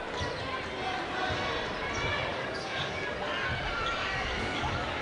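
Basketball being dribbled on a hardwood gym floor, under a steady murmur of crowd chatter.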